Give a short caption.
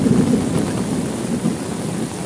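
Steady heavy rain falling.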